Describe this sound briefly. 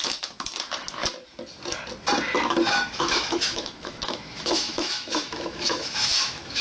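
Pembroke Welsh Corgi chewing and crushing an empty plastic water bottle in his jaws.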